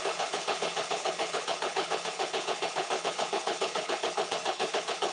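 A Peugeot 1.6 HDi four-cylinder diesel is cranking on the starter motor without firing, because its injectors are unplugged. It makes a fast, even chugging of about seven compression beats a second over a steady hum, and stops abruptly near the end. The engine is being turned over only to build oil pressure and get oil up to the newly fitted turbo before it is started.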